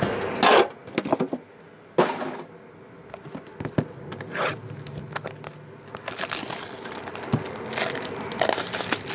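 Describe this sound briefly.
Trading card box packaging being opened by hand: plastic wrap and cardboard crinkling and tearing with many sharp crackles and taps.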